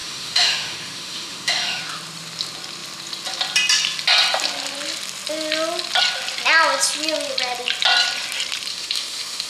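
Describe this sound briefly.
Tofu cubes frying in hot oil in a wok, sizzling steadily, with frequent scrapes and clinks of a metal mesh strainer and slotted spatula stirring the pieces and lifting them out.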